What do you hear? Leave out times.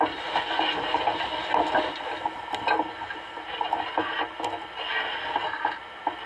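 Dense, irregular clicking and creaking from an underwater camera rig shifting on its ropes, picked up underwater.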